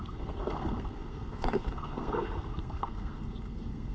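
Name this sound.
wading water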